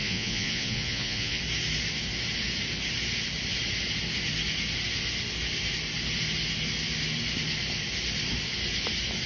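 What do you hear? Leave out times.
Steady high hiss of outdoor evening background noise.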